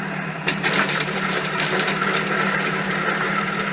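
Monsieur Cuisine Connect food processor's motor starts and runs steadily at speed 6. From about half a second in, its blade chops a quartered onion, with pieces rattling and crunching against the mixing bowl.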